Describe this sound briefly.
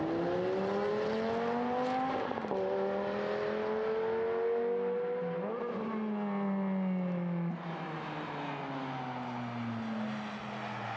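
High-performance sports car engines on a race circuit.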